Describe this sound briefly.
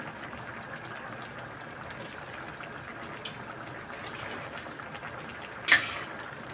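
Coconut-milk stew simmering in a stainless steel pan: faint, steady bubbling, broken by a few sharp clicks.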